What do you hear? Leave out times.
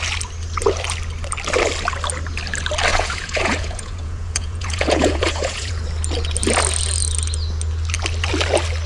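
Water splashing and sloshing in irregular bursts as a hooked smallmouth bass fights near the surface of a creek.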